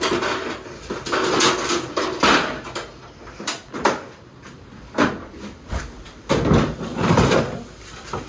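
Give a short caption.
Handling knocks and clatter as a camp kitchen is packed into a plastic DeWalt storage tote: a wooden shelf board and gear bumped and set down.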